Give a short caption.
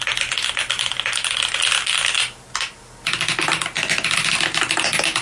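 Typing on an Angry Miao Cyberboard R3 mechanical keyboard with lubed Marshmallow linear switches and GMK Noel ABS keycaps: a dense stream of keystrokes broken by a few short pauses, picked up by an on-camera microphone.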